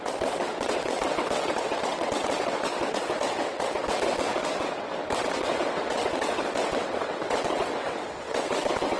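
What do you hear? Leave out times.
Fireworks display.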